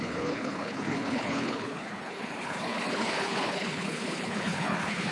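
Lamborghini Aventador SV's V12 engine running as the car crawls along a street, mixed with surrounding traffic noise.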